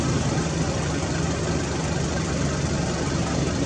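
Steady low rumble with a hiss over it, unbroken throughout.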